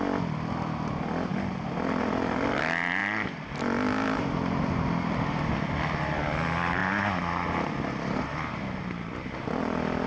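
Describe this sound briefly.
2013 Yamaha YZ250F's 250cc four-stroke single-cylinder dirt-bike engine riding a trail, revving up and easing off with the throttle.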